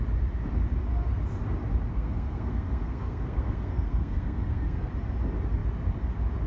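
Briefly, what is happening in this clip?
Interior of a moving Shinano Railway commuter train: the steady low rumble of the running carriage and its wheels on the rails.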